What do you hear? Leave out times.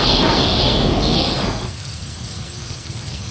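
Outdoor ambience.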